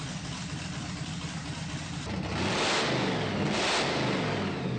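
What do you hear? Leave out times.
Supercharged car engine idling.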